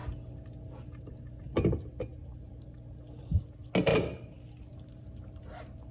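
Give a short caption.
A pot of chicken broth simmering on an electric stove, a steady low hum and liquid sound, broken by a few sharp metal clanks of cookware.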